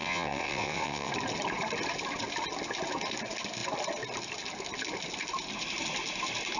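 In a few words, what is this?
scuba bubbles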